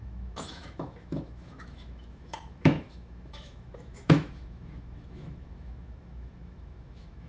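Wooden pipe parts being handled and set down on a workbench: a short series of sharp knocks and clinks, the two loudest about two and a half and four seconds in, then quiet handling.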